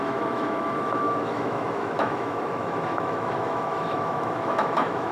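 Steady hum of a kitchen room with a few faint steady tones, broken by a handful of brief light clicks or knocks, about two seconds in and again near the end.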